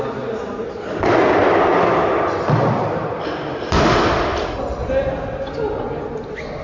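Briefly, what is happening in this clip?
A loaded barbell with bumper plates dropped onto a lifting platform again and again, about six crashes that each ring and die away slowly in a large, echoing hall.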